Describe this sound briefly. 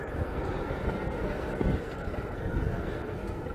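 Norco Fluid FS3 full-suspension mountain bike rolling over a leaf-covered dirt trail: tyre rumble and drivetrain rattle, with wind on the microphone, gradually growing louder. A faint steady whine runs through it.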